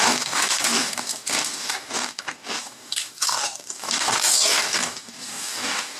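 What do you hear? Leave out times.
Crunchy potato chips being bitten and chewed with a run of crisp crunches.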